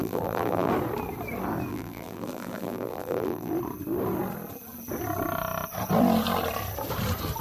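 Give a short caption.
Crickets chirping at night.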